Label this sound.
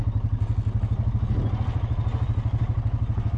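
quad bike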